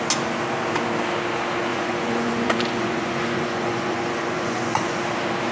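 Plastic push-in clips of a Toyota Tacoma's lower front bumper trim clicking as the piece is worked loose by hand: three short, sharp clicks, the loudest near the end, over a steady low hum.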